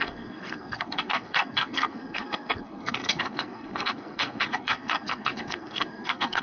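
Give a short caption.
Kitchen knife chopping tomatoes on a wooden cutting board.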